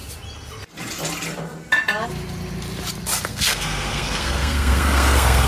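A motorbike passing on the road, growing louder in the second half to its loudest about five and a half seconds in and then fading, with a few sharp clinks of tea glasses and tumblers before it.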